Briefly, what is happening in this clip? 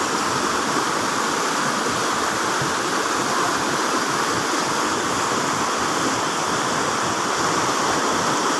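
Fast mountain river rushing over boulders in white-water rapids: a steady, even rush of water.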